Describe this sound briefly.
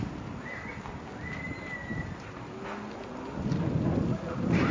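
Gotway electric unicycle tyres rolling over bumpy, wet grass.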